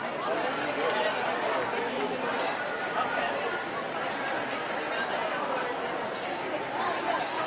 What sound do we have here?
Soundscapes > Urban
A massive crowd of people marching through Portland as part of the No Kings protests across the US in response to the abhorrent policies of the christofascist trump administration.
abolish-ice, cheer, demonstration, ambience, city, outside, noise, urban, street, people, protest, fuck-trump, crowd, field-recording, loud